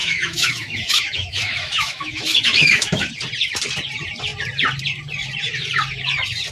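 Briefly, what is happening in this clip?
A flock of chickens calling throughout: many short, high, overlapping chirps and clucks in a dense continuous chorus.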